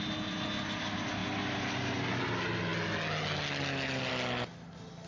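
F-86 Sabre's turbojet engine running loud as the jet rolls past on the runway, its tone dropping in pitch as it goes by. The sound cuts off abruptly about four and a half seconds in, leaving a much quieter steady sound.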